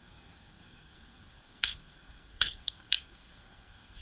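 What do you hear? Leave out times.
A cat biting and chewing a plastic selfie-stick phone clamp.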